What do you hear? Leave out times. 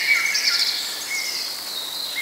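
Several songbirds singing together in overlapping chirped phrases, with bursts of fast repeated high notes.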